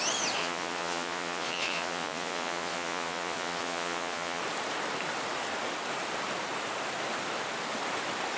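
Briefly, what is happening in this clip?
A small creek rushing over shallow riffles: steady, even water noise.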